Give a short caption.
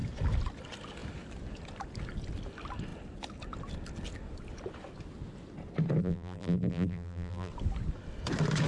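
Water splashing and sloshing as a long-handled dip net is swept through shallow water to scoop up a Dungeness crab, with scattered short splashes.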